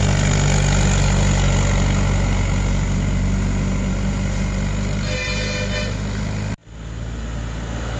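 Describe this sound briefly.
A Mahindra farm tractor's diesel engine labouring steadily as it tows a loaded trailer round a hairpin bend.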